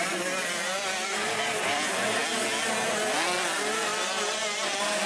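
Several motocross dirt bike engines revving up and down over one another as the bikes race around the track, with a steady low hum underneath.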